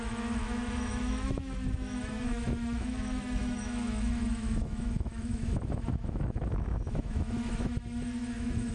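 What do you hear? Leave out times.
DJI F550 hexacopter's six electric motors and propellers whining in flight, heard from the camera on the craft, the pitch sliding up and down as the throttle changes.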